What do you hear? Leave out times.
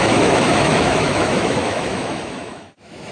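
Shallow rocky stream rushing steadily over stones.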